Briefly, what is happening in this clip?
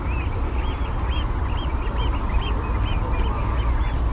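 A flock of black-headed gulls calling.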